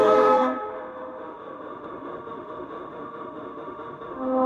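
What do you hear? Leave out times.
TCS WOW Sound decoder in an HO-scale F7 B unit blowing its diesel air horn through twin Tang Band speakers.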